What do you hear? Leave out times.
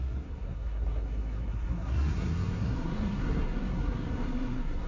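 Tucker Sno-Cat's engine running just after starting.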